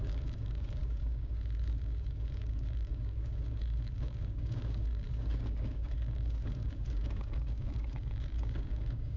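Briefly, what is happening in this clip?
Mountain bike rolling along a dirt trail: a steady low rumble of wind on the microphone and tyre noise, with many small rattles and knocks.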